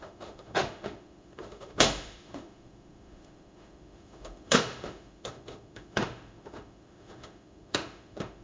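Plantation shutters being closed by hand: a series of sharp clacks as the louvers and panels knock shut, the loudest about two seconds in.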